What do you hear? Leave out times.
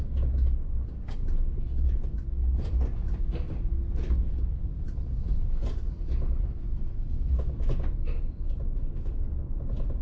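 Cab of a VDL city bus on the move: a steady low rumble from the road and drivetrain, with frequent short, irregular clicks and rattles from the bus's interior fittings.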